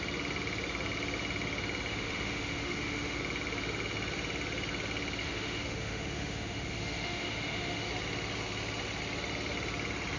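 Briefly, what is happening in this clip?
Steady mechanical hum and noise of workshop machinery, with several constant tones and no clear events.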